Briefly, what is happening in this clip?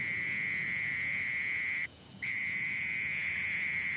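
Oriental mole cricket (Gryllotalpa orientalis) singing at 27 °C: a continuous, even trill.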